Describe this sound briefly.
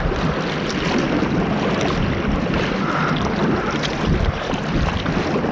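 Kayak paddle strokes and water splashing and lapping against the kayak's hull, with wind buffeting the microphone.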